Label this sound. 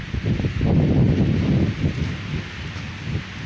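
wind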